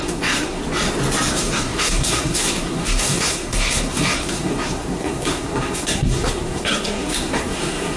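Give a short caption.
Cutlery clinking and scraping against plates, with scattered knocks of dishes being handled at the table.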